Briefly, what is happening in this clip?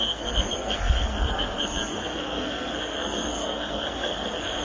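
A night chorus of insects.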